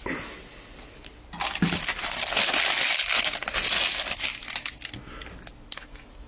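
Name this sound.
plastic packaging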